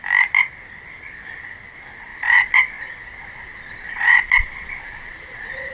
libocky rybnik
very early spring morning at the liboc pond, frogs. 2009
Prague, Czech Republic